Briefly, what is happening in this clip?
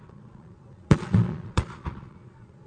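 Aerial firework shells bursting overhead.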